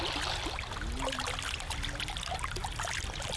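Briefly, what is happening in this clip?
A small hooked brook trout splashing and thrashing at the water's surface as it is reeled in, a run of short irregular splashes over the steady rush of the creek.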